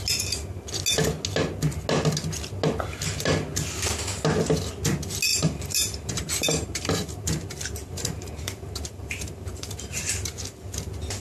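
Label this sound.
blender jug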